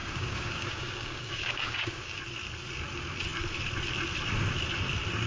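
Mountain bike rolling fast along a dirt trail: steady tyre and wind noise with a low rumble, and a couple of short rattles of the bike about two seconds in.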